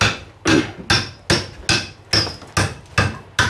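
Steady hammer blows on metal fittings, about two and a half strikes a second, each with a short ring.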